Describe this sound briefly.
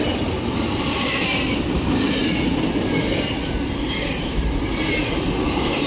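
Double-stack intermodal freight train's well cars rolling past at close range: a steady rumble of steel wheels on rail.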